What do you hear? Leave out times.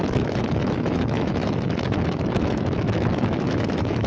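Steady, loud wind buffeting on the microphone of a motorcycle being ridden along at road speed, with the bike's running and road noise blended into it.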